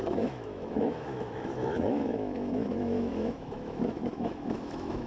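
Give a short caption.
Dirt bike engine revving up and dropping back again and again as the rider works the throttle and gears along a trail.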